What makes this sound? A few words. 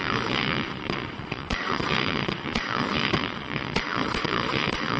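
firework cake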